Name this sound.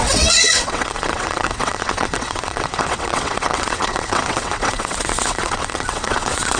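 goat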